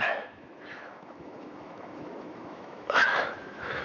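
A man breathing out hard with effort while doing press-ups: a sharp breath just after the start, a weaker one about a second in, and a louder, strained one about three seconds in.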